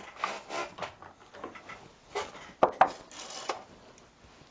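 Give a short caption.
Metal tools and small parts clinking and knocking on a workbench as they are handled, in irregular clatters.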